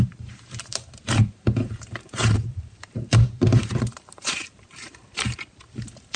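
Butter slime being stretched, folded and pressed by hand, making irregular crackling clicks and pops, the "sizzles" of a well-aerated slime. The loudest pop comes about three seconds in.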